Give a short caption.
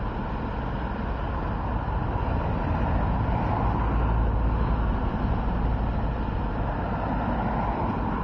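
Street traffic.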